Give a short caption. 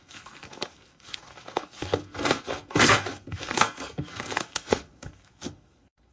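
White foamy slime being squeezed, stretched and pressed by hand, giving dense runs of crackling, squishing pops.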